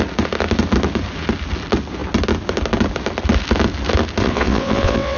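Aerial fireworks going off in a dense barrage: sharp bangs and crackles several times a second with no let-up. Near the end a steady high tone slides up and holds.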